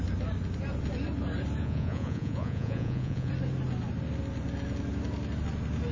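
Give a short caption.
Alexander Dennis Enviro400 MMC double-decker bus on the move, its diesel engine and drivetrain heard from inside the passenger cabin.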